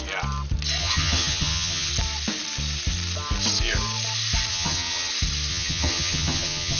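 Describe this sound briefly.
Salmon fillets searing in hot oil in a stainless steel skillet.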